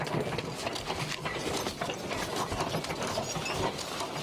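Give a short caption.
Three-horse team pulling a riding sulky plow through sod: the trace chains and iron plow parts clink and rattle without a break as the moldboard turns the furrow.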